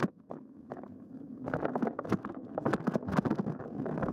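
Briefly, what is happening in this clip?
Mountain bike rolling over bumpy trail: rattling and knocking of the bike, with tyre noise underneath.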